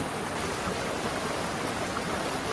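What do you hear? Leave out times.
Shallow stream rushing over rocks, a steady even rush of water.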